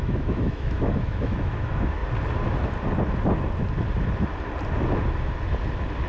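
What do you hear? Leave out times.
Wind buffeting the microphone of a rider coasting downhill on an e-bike at about 23 mph: a steady, loud low rumble of rushing air with a faint steady whine above it.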